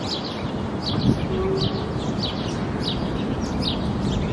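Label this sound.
bird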